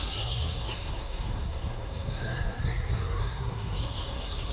Court-St.-Étienne, Belgique - In the pines
Into the forest, wind sound in the pines needles and birds singing during spring time.